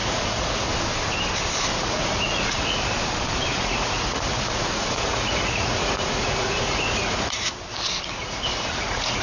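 Steady outdoor background noise with faint, high, short chirps and scattered sharp clicks. The loudest click comes about three-quarters of the way through, and the background drops right after it.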